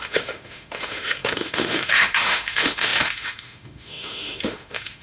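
Crinkling and rustling of a small plastic bag of mounting hardware and a little cardboard box being handled and opened by hand: irregular quick crackles and scrapes, busiest in the middle.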